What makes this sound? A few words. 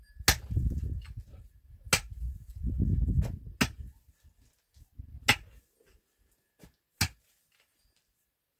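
pickaxe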